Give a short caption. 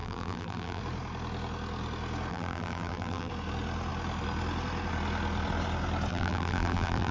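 Two diesel tractors, a Mahindra Arjun Novo 605 Di and a New Holland 3630 TX, running at a fixed throttle in four-wheel drive, pulling tined cultivators through dry soil. The steady engine drone grows louder.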